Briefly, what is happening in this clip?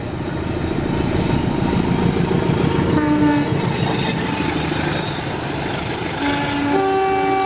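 Indonesian Railways diesel locomotive's multi-tone air horn sounding Semboyan 35, the horn signal, as a chord.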